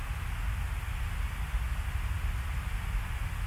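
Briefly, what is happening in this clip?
Steady, even hiss like rain or static, with a low rumble underneath and no change in level.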